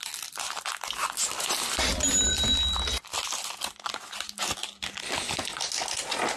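Foil wrapper of a Pokémon trading-card booster pack crinkling and tearing as it is pulled open by hand, in irregular crackles.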